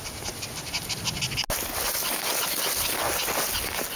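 West Highland White Terrier puppy panting quickly and rhythmically as it runs. There is a short break in the sound about one and a half seconds in.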